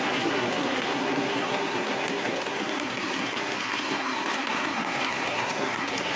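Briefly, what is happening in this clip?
HO-scale model freight train, a D52 steam locomotive model hauling a long rake of wagons, running on the track: a steady rolling rattle of wheels on rails.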